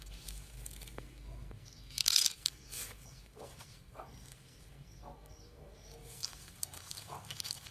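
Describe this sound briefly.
Dry leaf litter rustling and crunching as hands sift through it to pick out snails, with a few loud crunches.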